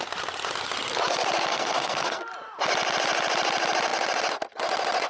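A&K M249 SAW airsoft electric gun firing full-auto in three bursts: about a second long, then nearly two seconds, then a short one near the end. A few scattered single shots come before the first burst.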